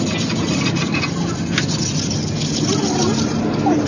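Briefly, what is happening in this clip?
Scraping and rubbing on metal, with a few sharp taps, and voices in the background.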